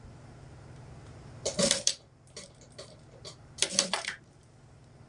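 Industrial lockstitch sewing machine stitching in two short bursts of about half a second each, about one and a half and three and a half seconds in, with a few small clicks between them and a steady low hum from the machine underneath.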